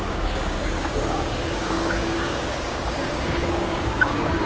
Rijeka, Croatia, Night Of Museums - Night of Museums - Sound Walk 2
Night Of Museums 2017 Rijeka